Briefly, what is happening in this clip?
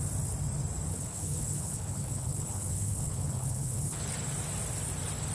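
Rural cornfield ambience on a summer afternoon: cicadas buzzing steadily at a high pitch over a low rumble of light wind.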